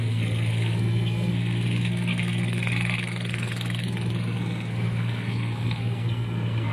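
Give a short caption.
New Holland 1545 combine harvester running with a steady, deep engine hum.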